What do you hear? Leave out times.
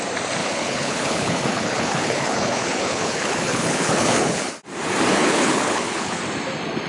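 Sea surf breaking and washing up over the sand in a steady rush of water.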